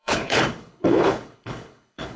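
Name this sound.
handling noise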